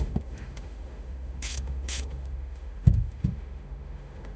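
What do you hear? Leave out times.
Screwdriver and fingers clicking and scraping at the plastic horn pad of a Daewoo Nexia's steering wheel.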